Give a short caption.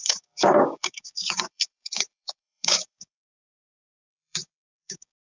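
Masking tape being pulled off the roll, torn and pressed onto a wooden board.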